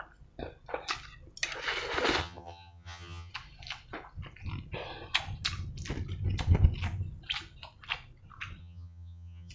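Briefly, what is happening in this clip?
A person slurping and chewing instant ramen noodles, a long run of short wet slurps and chews.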